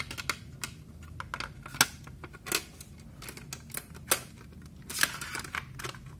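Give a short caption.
Irregular light clicks and metallic taps of a hard drive and its mounting screws being handled against a DVR's sheet-metal case, scattered throughout over a steady low hum.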